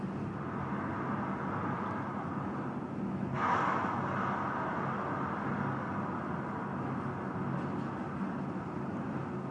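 Steady rushing hum inside a passenger elevator cab as it travels, with a brief swell of hiss about three and a half seconds in.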